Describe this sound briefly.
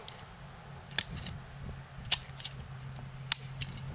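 Car running.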